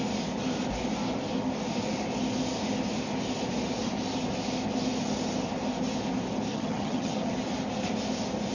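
Whiteboard eraser wiping dry-erase marker off a whiteboard in quick, repeated back-and-forth strokes, each stroke a short hissing rub. There is a brief bump near the end, with a steady low hum underneath.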